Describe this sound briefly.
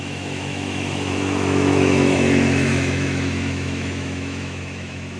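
A motor vehicle driving past.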